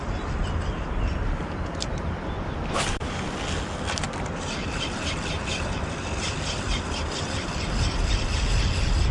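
Spinning reel cranked steadily on the retrieve: a faint, fast rattle of its gears under a low rumble of wind on the microphone. There is a single sharp click a little under three seconds in.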